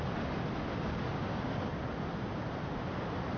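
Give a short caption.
Big ocean swell breaking on the coast, heard as a steady wash of surf noise with a low rumble underneath.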